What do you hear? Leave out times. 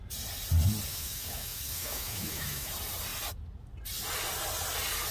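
Dual-action gravity-feed airbrush spraying enamel paint: a steady hiss of air and atomised paint that stops and restarts several times as the trigger is let off between passes.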